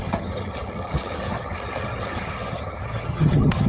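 Footsteps on a concrete paving-block sidewalk, a few sharp clicks over a low hiss. About three seconds in, a loud, uneven low rumble on the microphone takes over.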